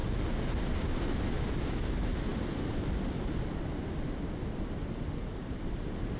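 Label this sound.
wind noise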